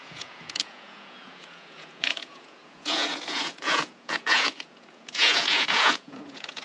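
Black tape being pulled off its roll in several ripping pulls of up to about a second each, mostly in the second half, as it is wrapped around a corrugated plastic drain pipe joint.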